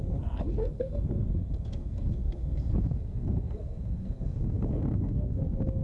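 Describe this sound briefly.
Wind buffeting the microphone in a heavy, uneven rumble, with men's voices coming through it now and then without clear words.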